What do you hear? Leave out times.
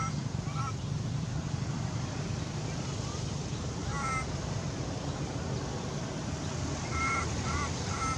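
Young macaque giving short, high-pitched calls.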